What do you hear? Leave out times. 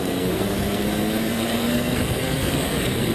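Aixro XR50 rotary kart engine at racing speed, heard onboard: the revs climb along the straights and drop sharply several times as the driver lifts for the corners.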